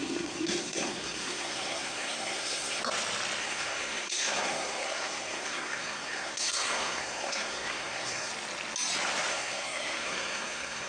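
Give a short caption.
Prawn and Malabar spinach chorchori sizzling in a pan.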